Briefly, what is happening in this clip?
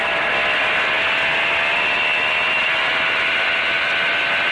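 Zündapp M50 Bergsteiger moped's small two-stroke single-cylinder engine running loud and steady under way.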